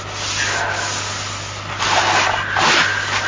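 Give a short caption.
Hands rubbing and smoothing the cover paper of a diamond painting canvas, a series of paper swishes and rustles with a sharper crinkle late on, as the paper is pressed flat over the adhesive.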